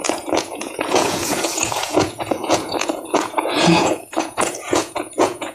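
Close-up chewing of a mouthful of kimbap (seaweed rice roll), with irregular crisp crunches several times a second.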